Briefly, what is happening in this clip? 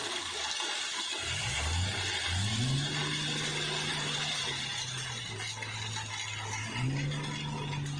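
A heavy vehicle's engine revving up, holding, and dropping back again and again, with a steady rattling clatter over it.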